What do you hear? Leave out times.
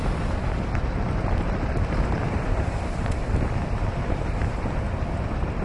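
Steady wind buffeting the microphone on the bow of a Tiara 50 Coupe motor yacht underway, with the rush of water along the hull beneath it and a faint steady hum.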